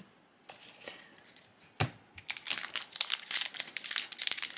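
Foil wrapper of a trading-card booster pack crinkling and crackling as it is handled and torn open, getting denser and louder over the last three seconds. A single sharp knock comes about two seconds in.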